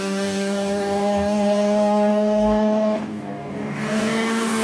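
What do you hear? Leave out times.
Race cars at a time attack event on a circuit, accelerating hard with engine pitch climbing through the revs.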